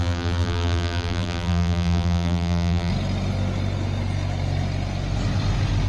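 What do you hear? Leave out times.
Heavy diesel engines of earthmoving machines running steadily, the engine note rising and falling a few times.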